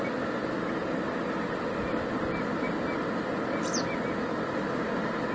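Steady drone of a distant river ship's engine carrying across the water, with faint bird chirps and one quick, high, falling chirp about two-thirds of the way through.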